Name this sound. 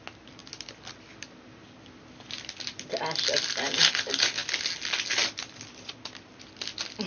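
card pack wrapper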